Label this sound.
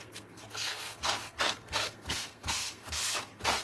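sponge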